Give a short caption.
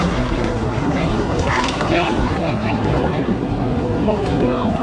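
Sea water sloshing and rushing around a camera held at the water's surface as people wade through a strong current, with wind buffeting the microphone.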